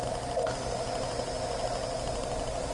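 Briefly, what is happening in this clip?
Icom IC-7300's CW sidetone.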